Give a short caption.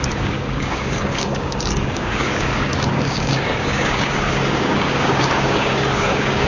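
Surf washing and breaking over jetty rocks, with wind buffeting the microphone. A steady low hum runs underneath.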